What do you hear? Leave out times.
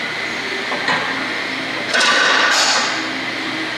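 Iron weight plate clanking against the steel of a leg press.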